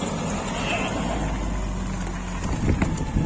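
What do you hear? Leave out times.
A road vehicle driving past.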